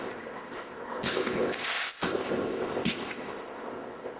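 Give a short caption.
WECO Art. 1741 'Symphony of Colours' multi-shot firework going off shot after shot, each sharp bang trailing off in a hiss.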